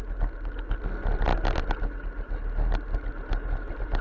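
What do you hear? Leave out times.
Steady road and wind rumble from a moving bicycle.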